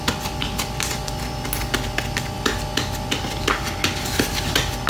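Hands pressing a round of bread dough flat on a silicone baking mat to push out the air: faint, irregular soft taps of fingertips and palms, with a few louder ones near the end.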